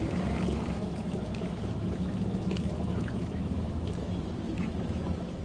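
Flowing river water splashing and trickling steadily, fading out near the end.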